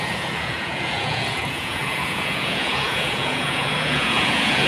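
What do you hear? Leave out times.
Road traffic: a vehicle engine droning low and steady.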